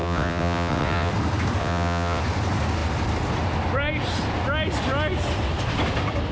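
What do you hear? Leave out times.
Riders on a Wacky Worm (Caterpillar) family roller coaster whooping and shrieking as the train runs along its track. A long falling whoop opens the clip.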